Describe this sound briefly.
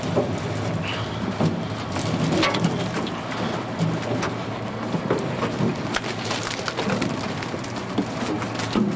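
Herring being shaken and picked out of a gillnet into an aluminum skiff: wet fish slapping and pattering and net mesh rustling, a run of irregular small knocks over a low steady hum.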